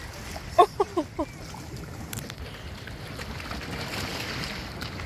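Wind noise on the microphone, with four quick chirps falling in pitch about a second in, then a hooked fish splashing at the water's surface from about three and a half seconds.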